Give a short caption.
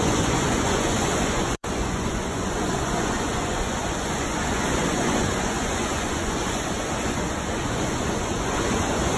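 Ocean waves washing in a steady, even rush that swells gently now and then.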